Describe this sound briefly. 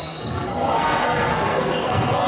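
Sounds of a basketball game on a hardwood gym floor: short high sneaker squeaks, a ball bouncing, and players' voices, all echoing in a large hall.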